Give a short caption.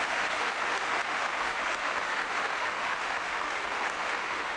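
A very large crowd applauding.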